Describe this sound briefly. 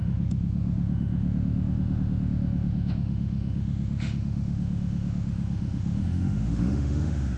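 Turbocharged Subaru Impreza flat-four idling steadily.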